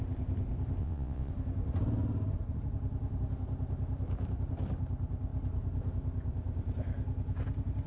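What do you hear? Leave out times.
Motorcycle engine running as the bike pulls away and rides along, a steady hum for most of the time.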